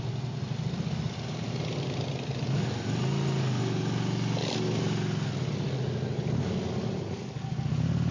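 Harley-Davidson touring motorcycle's V-twin engine running at low speed, its note rising briefly twice as the throttle opens, with other motorcycles' engines around it. A single sharp clack about halfway through.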